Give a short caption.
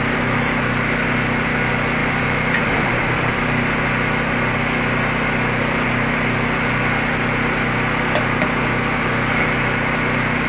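An engine running at a steady speed, an even drone that holds the same pitch throughout.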